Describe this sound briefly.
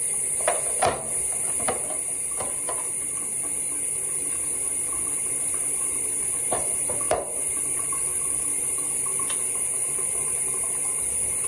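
Steady hiss of water running from a bathroom sink tap.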